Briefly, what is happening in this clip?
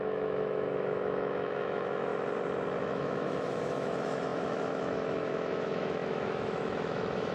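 ACA P-50 electromechanical warning siren winding down after its alert signal: its wail slides slowly lower and gets gradually quieter, breaking up into a whirring rumble as the rotor coasts down.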